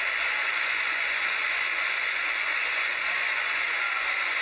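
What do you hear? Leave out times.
Floodwater rushing and churning around furniture legs, a steady hiss.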